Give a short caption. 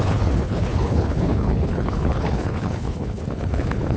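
Wind buffeting the microphone of a phone carried on a motorcycle at highway speed, a steady rushing noise with the motorcycle's engine and road noise underneath.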